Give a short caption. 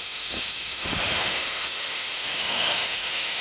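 Steam locomotive No. 93, a 2-8-0, hissing loudly as it eases out of the engine house, with steam jetting from the front of the engine by its cylinders.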